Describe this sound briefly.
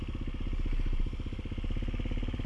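Dirt-bike engines idling steadily.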